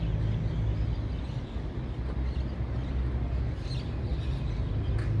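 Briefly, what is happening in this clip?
Diesel locomotive running with a steady low rumble as it shunts a train slowly into a storage track, with a few short bird chirps over it.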